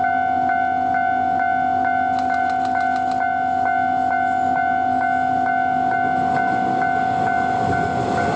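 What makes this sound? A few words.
train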